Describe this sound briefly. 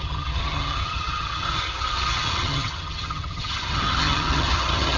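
Off-road vehicle engine running on a ride, revving up and easing off several times.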